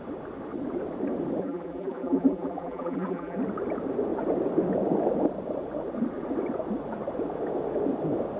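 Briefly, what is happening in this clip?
Underwater bubbling and gurgling: a dense, crackly stream of bubble sounds that swells and eases in slow waves.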